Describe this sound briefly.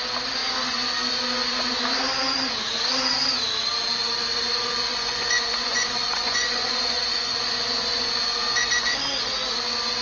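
Small toy quadcopter drone's four motors and propellers running with a steady high whine as it lifts off the floor and flies around the room.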